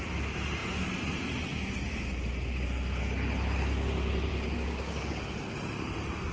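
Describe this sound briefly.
DSB IC3 diesel multiple unit passing close through a station.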